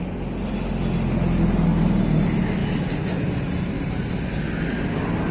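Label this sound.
vehicle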